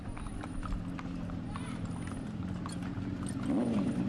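Hooves of horses and mules clip-clopping on asphalt as a procession walks past, many overlapping steps, over a steady low hum.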